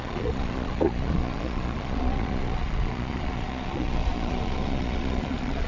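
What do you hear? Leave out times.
An engine running steadily, a low rumble without change.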